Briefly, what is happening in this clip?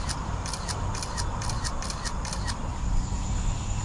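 Steady low rumble of wind buffeting an outdoor microphone.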